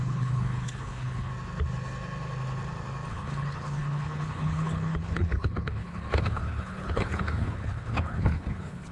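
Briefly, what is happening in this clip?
Onboard sound unit of a model Class 59 diesel locomotive playing its diesel engine sound, a steady low drone that shifts pitch now and then, as the loco runs.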